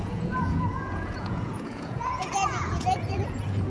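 A young child's high-pitched voice babbling and squealing without words, busiest a little before the end, over a steady low rumble.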